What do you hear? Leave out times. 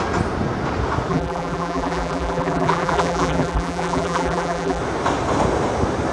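New York City subway train rolling by steadily, its wheels clicking irregularly over rail joints.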